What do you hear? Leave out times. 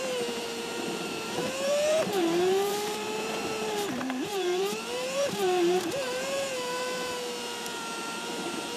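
Car engine recorded inside the cabin and played back sped up, so it sounds high and racy. The pitch climbs under acceleration and drops sharply at each gear change, several times over, and falls away as the car slows between bursts.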